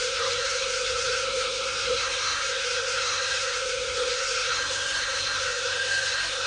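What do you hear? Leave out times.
Dremel 4300 rotary tool's motor running, fitted with a freshly replaced field assembly.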